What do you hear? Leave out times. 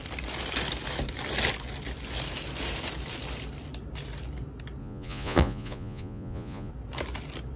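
Plastic takeout bag crinkling and rustling as it is handled and unpacked.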